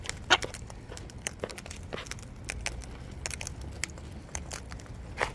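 Sulphur-crested cockatoos cracking and crunching seeds from a plastic tray of seed mix: irregular sharp cracks and clicks, one louder crack about half a second in.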